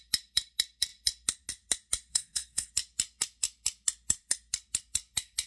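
Small hammer tapping rapidly and evenly on the steel body of old vise grips (locking pliers), about four to five light metallic taps a second, each with a short ring, to knock packed debris loose from inside. The tapping stops just before the end.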